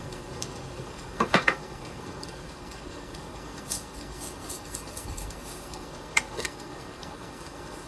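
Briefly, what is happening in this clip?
A metal utensil knocking against a stainless steel cooking pot of cut vegetables: a few scattered knocks and clicks over a steady low hiss.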